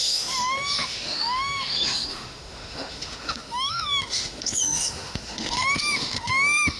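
Monkeys calling: short rising-and-falling calls repeated over and over, some in quick pairs, with thinner high-pitched squeaks mixed in and a brief lull about halfway through.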